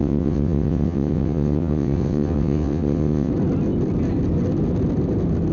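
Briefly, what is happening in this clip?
Steady cabin noise of an Airbus A320-214 in flight, heard from a window seat over the wing: a constant rush of airflow and the drone of its CFM56 jet engines, with an even low hum underneath.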